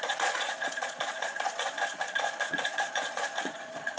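Choken Bako dog coin bank's small electric motor and plastic gears whirring with rapid clicking as the toy dog lowers its head into the bowl and gobbles a coin, stopping abruptly near the end.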